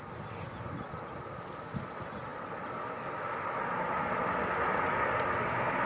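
Airbus A350-1000's Rolls-Royce Trent XWB-97 turbofans at climb power just after takeoff, a broad jet rumble growing steadily louder as the aircraft comes overhead. A faint high chirp repeats about once a second underneath.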